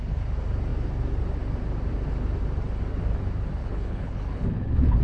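Wind rumbling on the microphone over the steady low running of a sailboat's inboard engine, swelling briefly near the end.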